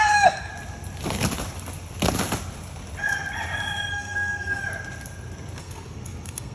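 Roosters crowing in a standoff between two rival cocks: one crow at the start and a second, steadier crow about three seconds in. Two sharp thuds fall between the crows.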